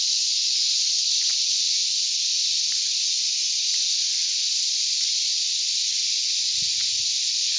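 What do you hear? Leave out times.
A steady, high, hissing drone of insects in the vegetation around a rice field, with light rustles and ticks of leaves being brushed by hand.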